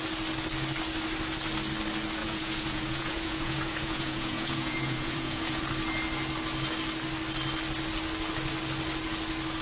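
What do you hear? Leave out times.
Steady rain falling, with drops pattering on a surface. A steady low hum tone runs under it, and softer sustained tones come and go.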